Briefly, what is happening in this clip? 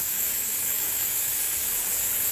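JACK JK-T1906GPA automatic elastic-joining sewing machine running its cycle: a steady hiss of compressed air, broken a few times by short bursts of mechanical clatter as its pneumatic cylinders move.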